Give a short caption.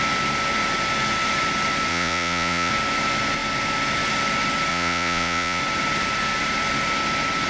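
A circular-saw log-cutting machine running steadily, its motor and saw giving a constant high whine.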